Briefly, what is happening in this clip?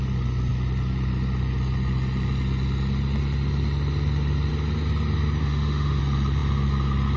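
Kubota M6040 SU tractor's diesel engine running under load as it tills a flooded rice field.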